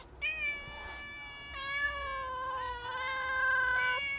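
Hungry stray cats meowing one after another in long, drawn-out meows, begging for food. The longest and loudest call comes a little before the end.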